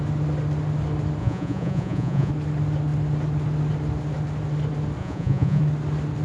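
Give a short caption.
Ferry's engine running steadily under way, a constant hum that holds one pitch, with light wind noise on the microphone.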